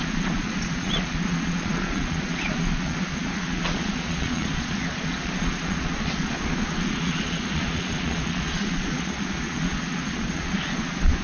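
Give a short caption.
Summer insects droning, a steady high-pitched buzz over the river.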